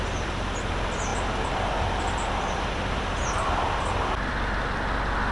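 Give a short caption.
Steady storm noise of rain and wind.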